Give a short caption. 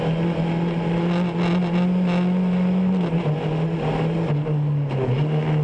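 Off-road rally buggy's engine heard from inside the cockpit at race pace, running loud throughout.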